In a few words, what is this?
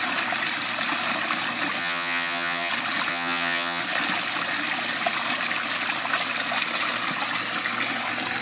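waterfall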